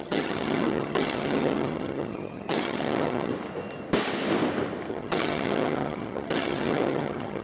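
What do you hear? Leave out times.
Aerial fireworks shells bursting.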